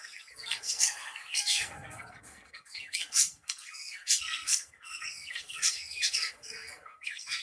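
Budgerigars squawking and chattering: a dense run of short, harsh, high-pitched calls, with a brief low rumble about one and a half seconds in.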